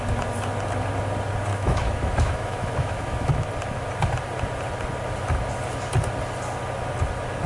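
Steady low hum, with a handful of scattered single clicks of slow typing on a computer keyboard.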